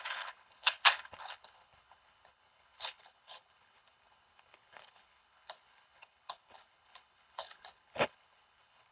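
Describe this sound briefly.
Handling noise from small 1:72 plastic model KrAZ 6322 trucks and their trailer: scattered sharp plastic clicks and several brief rustling scrapes as the pieces are turned over in the hands and set down on a wooden floor.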